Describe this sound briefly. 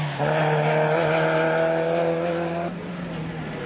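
Rear-engined Škoda saloon rally car driven hard on a stage.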